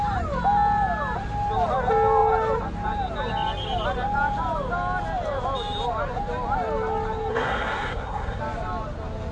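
A dense crowd with many horns tooting over one another: each toot is a held note that slides down in pitch at the end, several a second.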